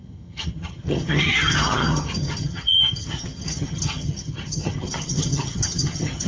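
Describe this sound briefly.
A cat and a small dog playing rough.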